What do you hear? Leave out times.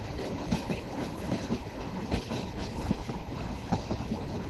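Express passenger train running at high speed, heard from inside a coach: steady wheel and track rumble with clatter over the rails.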